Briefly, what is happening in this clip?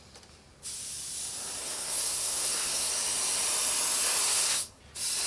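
Airbrush spraying a base coat of paint.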